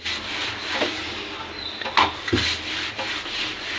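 Wooden rolling pin rolling out naan dough on a board: a soft, continuous rubbing, with one sharp knock about two seconds in.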